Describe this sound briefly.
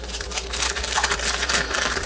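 A small white mailer bag being cut with a craft knife and pulled open by hand: faint crinkling and tearing of the bag.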